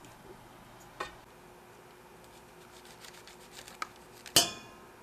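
A few scattered knocks against a stainless steel pot as ingredients are put in. The loudest comes about four and a half seconds in, a sharp metal clank that rings briefly.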